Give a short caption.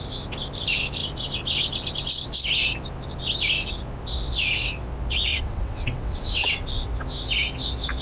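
Wild birds chirping busily, many short high calls following one another with barely a pause, with a few sharper clicks among them.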